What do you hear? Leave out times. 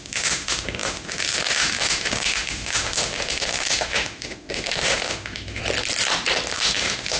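Foil booster pack wrapper crinkling as it is handled and torn open by hand, in irregular bursts with a few short pauses.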